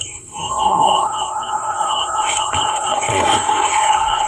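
Rural outdoor ambience of animal and bird calls: a fast, regularly repeating high chirp, a steady high-pitched buzz, and a long held call from about half a second in. A few sharp knocks and rustles of handling cut in, the loudest just before the end.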